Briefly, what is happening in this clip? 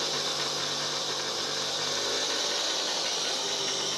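Monet-Goyon Starlett 98 cc two-stroke engine running at standstill, its pitch rising and falling as it is revved and eased off.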